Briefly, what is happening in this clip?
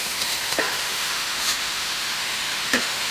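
Oil sizzling hard in a wok as chopped ingredients fry, with the scrape and click of a spatula stirring against the pan.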